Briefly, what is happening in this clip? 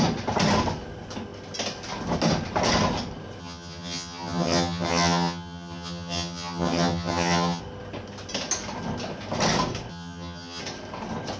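A 50-year-old platen letterpress running.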